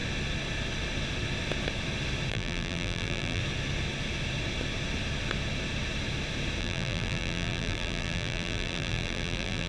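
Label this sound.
helicopter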